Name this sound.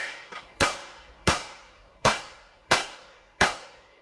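pistol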